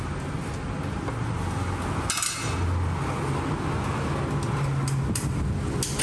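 A steady, loud low hum, with a few sharp clicks and knocks as hands work the plastic cut-out fuse holders in the meter box.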